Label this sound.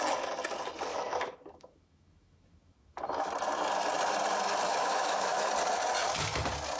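toy truck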